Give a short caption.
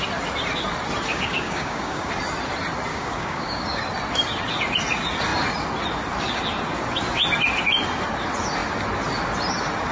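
Small birds chirping in short, scattered calls over a steady background hiss.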